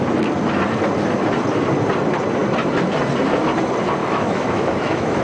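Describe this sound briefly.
Mine train cars rolling along rails: a steady clatter of wheels on track with scattered clicks.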